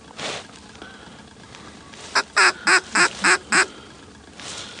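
Hand-blown mallard duck call sounding a quick run of about six quacks, each dropping in pitch, about two seconds in.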